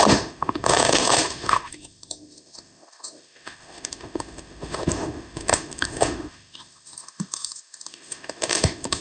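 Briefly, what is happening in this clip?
Husky crunching and chewing a dried cod skin treat.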